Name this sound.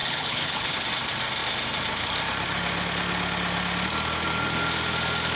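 backhoe loader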